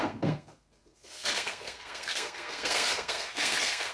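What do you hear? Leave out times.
Plastic fridge storage containers and food packets handled and set onto glass fridge shelves: scattered knocks and clicks, with several longer stretches of rustling.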